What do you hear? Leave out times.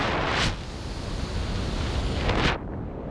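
Wind buffeting a camera microphone during a parachute descent under an open canopy.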